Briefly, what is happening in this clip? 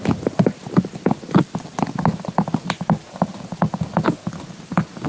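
Stylus tapping and scraping on a tablet screen during handwriting.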